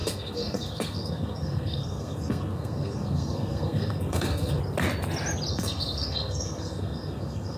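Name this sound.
human voice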